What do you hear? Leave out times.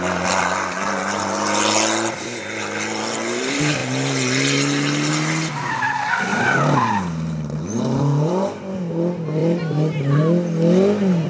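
Rally car engines at high revs, their pitch climbing and dropping several times through gear changes.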